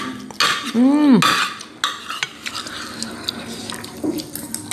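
A metal spoon scraping and clinking against a plastic plate as the last noodles are gathered up. The clicks are sharpest in the first second. A brief voice sound comes about a second in.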